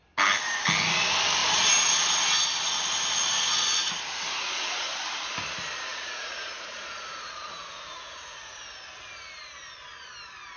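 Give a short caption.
A handheld electric circular saw makes two crosscuts through a wooden strip.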